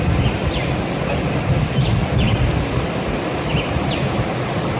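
Rainforest river ambience: a steady hiss of shallow water running over rocks, with short, high, falling chirps from birds scattered through it and a low rumble of wind on the microphone.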